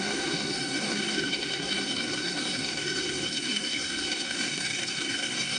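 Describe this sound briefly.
Thermwood Model 45 three-axis CNC router running while routing corrugated fiberboard.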